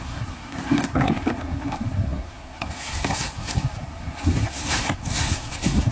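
Close handling noise: irregular knocks, scrapes and short rustles, the loudest about half a second in and around two and a half and four and a half seconds in.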